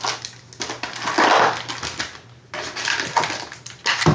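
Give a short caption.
Cardboard trading-card hobby box being opened and its foil-wrapped packs lifted out and set down by hand: an irregular run of rustles, scrapes and light knocks over a low steady hum.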